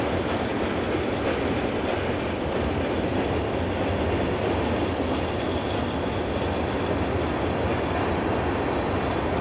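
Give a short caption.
Freight train's tank cars and covered hoppers rolling past at close range: a steady, loud rumble of steel wheels on the rails, with clacking as the wheels cross the rail joints.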